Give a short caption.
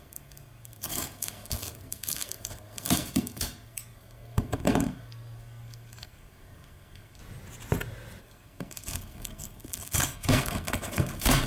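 Cardboard box being torn open: several short rips of packing tape and cardboard.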